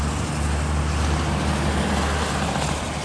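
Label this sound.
truck engine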